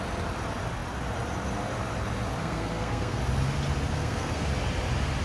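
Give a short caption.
City street traffic noise at an intersection: a steady wash of passing vehicles.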